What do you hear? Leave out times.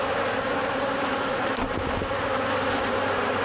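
Honeybee colony in an open hive buzzing steadily.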